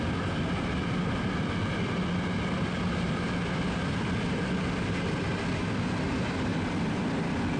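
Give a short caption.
Freight train of empty hopper and gondola cars rolling past on the rails: a steady, loud rumble of steel wheels on track.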